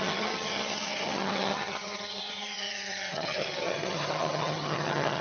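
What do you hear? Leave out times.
Bomber-class stock car engines running on a short oval, several pitches rising and falling as cars accelerate and pass.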